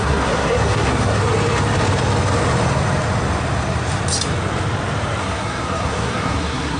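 Street traffic rumbling steadily, with a vehicle passing and swelling louder about one and a half seconds in. A short sharp click about four seconds in.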